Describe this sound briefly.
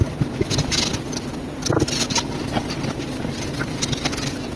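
Gloved hands rubbing wood stain into a drilled pine tray with a rag.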